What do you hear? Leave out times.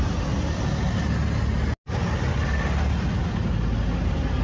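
Maruti Suzuki Swift hatchback driving on a road: steady engine and tyre noise.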